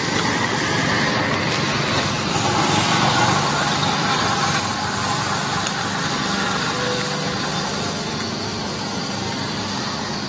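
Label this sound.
traffic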